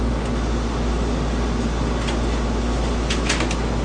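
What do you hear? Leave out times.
Steady low hum, with a few short knocks and rustles scattered through it.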